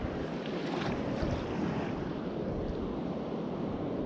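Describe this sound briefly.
Surf breaking and washing over the beach at the shoreline, with wind buffeting the microphone.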